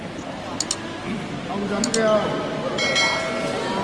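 People shouting amid the sounds of a wrestling bout, with two pairs of sharp clicks in the first half and a long held call near the end.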